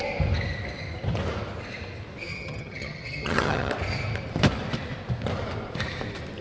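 Badminton shoes squeaking and feet thudding on the court mat as players move between rallies, with a few sharp knocks.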